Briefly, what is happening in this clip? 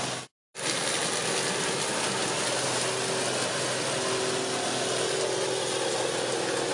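Claas Dominator 108SL Maxi combine harvester running steadily while harvesting grain maize: a constant engine and machinery drone with a steady hum.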